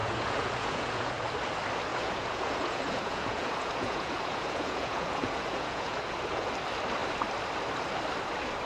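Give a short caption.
Steady running water of a fast-flowing stream, an even noise.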